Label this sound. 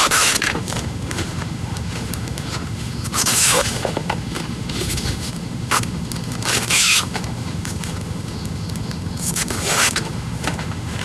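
banana leaves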